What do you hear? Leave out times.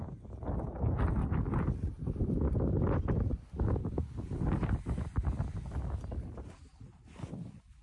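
Wind blowing across the microphone in uneven gusts, a low noise that swells and drops.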